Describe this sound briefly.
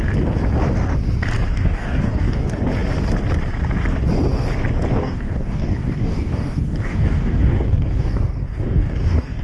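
Wind buffeting a mouth-held action camera on a fast mountain-bike descent, a loud steady rumble, mixed with the bike's tyres and frame rattling over a loose gravel trail.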